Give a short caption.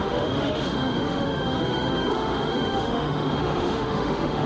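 Subway train rolling past alongside the platform.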